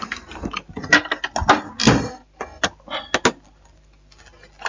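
Irregular sharp clicks, knocks and brief scrapes of a manual screwdriver and tools being handled against a laptop's case, busiest in the first three and a half seconds, then sparser and fainter.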